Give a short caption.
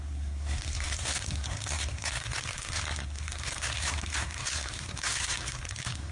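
A cat clawing, biting and kicking at a cloth roll stuffed with dried catnip: scratchy rustling and crinkling of the fabric and the catnip inside.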